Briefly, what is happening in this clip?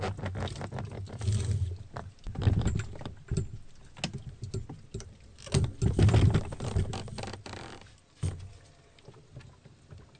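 Irregular knocks, clicks and scrapes as a small Honda outboard motor is hauled up on its lifting tackle against the sailboat's stern rail, with several low rumbling gusts of wind on the microphone.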